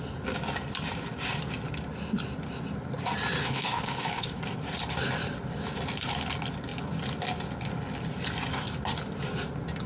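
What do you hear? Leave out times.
Scattered small clicks, taps and crinkles of eating at a table: a bowl being handled and food picked out of it by hand, with an occasional dish clink.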